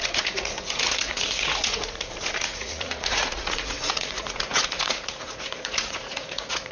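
Clear plastic vacuum-seal bag crinkling and rustling in irregular crackles as it is handled and a steak is put into it. A faint steady hum runs underneath.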